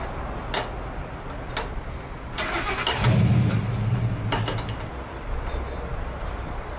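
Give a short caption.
Metal clicks and knocks of an adjustable wrench on the brass fittings of a pressure washer's unloader valve as they are turned.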